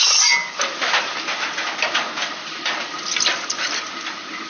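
Metal utensil scraping against a metal cooking vessel, twice in quick succession, then faint scattered clinks.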